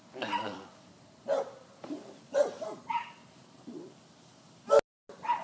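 A person belching over and over, short pitched burps about one a second. Near the end there is a sharp click and a moment of dropout.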